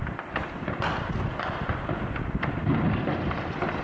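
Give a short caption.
Heavy, sustained gunfire.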